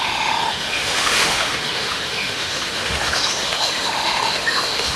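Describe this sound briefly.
A frog giving three short croaking calls, over faint high chirping.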